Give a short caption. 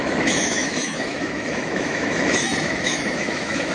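A string of freight hopper cars rolling past, wheels clattering on the rails, with a thin steady squeal and scattered sharp clicks.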